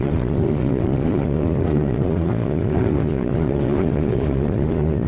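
A 1999 Carver 504 motor yacht's engines running at idle while the boat creeps ahead: a steady hum over a low rumble.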